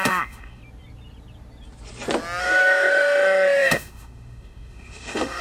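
Cow mooing: the tail of one moo just after the start, then two long, steady moos about three seconds apart, each lasting about a second and a half.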